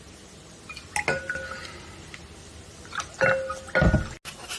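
A wooden spoon knocking against a glass mixing bowl while stirring liquid: three sharp clinks with a short ring, one about a second in and two more near the end.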